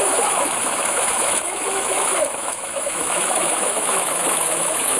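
Small waterfall: thin streams of water falling down a moss-covered rock face and splashing below, a steady rushing noise.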